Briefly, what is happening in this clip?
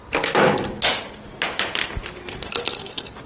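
Metal clinks and rattles of a screwdriver and a gear being worked off the gear selector shaft of a 9x20 lathe.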